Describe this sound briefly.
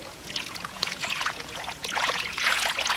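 Hands sloshing and splashing in shallow muddy water as they feel through the mud, in irregular splashes.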